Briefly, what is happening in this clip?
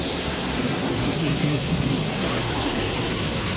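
High-pressure spray jets of a Belanger Kondor KL2 touchless car wash blasting water over the car, heard from inside the cabin as a steady heavy rush over a low rumble.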